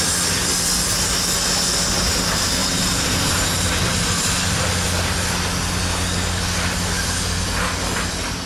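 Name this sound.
steam train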